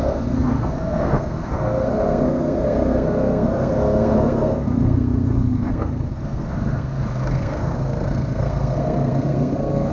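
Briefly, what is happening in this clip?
ATV engine running while the quad is ridden along a trail, its pitch rising and falling with the throttle and easing off briefly a few times.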